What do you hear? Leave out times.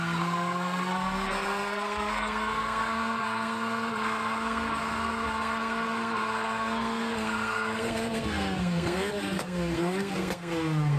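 Car engine held at high, near-steady revs during a burnout, with tyres squealing as the wheels spin in place.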